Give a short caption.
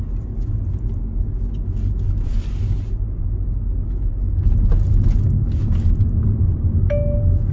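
Inside the cabin of a Kia Seltos driving at city speed: a steady low engine and road rumble.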